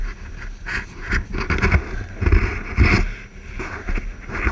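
Snow being dug out by gloved hands around a stuck snowmobile: crunching and scraping of packed snow mixed with hard breathing, in irregular bursts about every half second, with a few dull knocks about halfway through.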